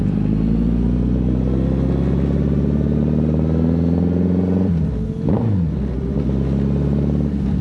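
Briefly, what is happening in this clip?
2016 Suzuki Hayabusa's 1340 cc inline-four running through its twin mufflers with a deep note.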